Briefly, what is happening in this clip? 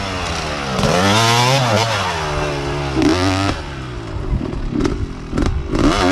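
Small dirt bike engine revving.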